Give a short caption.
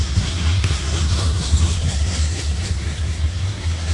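CSX freight train of steel open-top coal hoppers rolling past close by: a steady, loud low rumble of steel wheels on rail, with a run of light repeated clicks as the wheels cross the rail joints.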